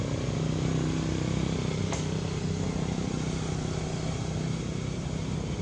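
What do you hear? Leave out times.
A motor vehicle engine running steadily, with a few faint clicks.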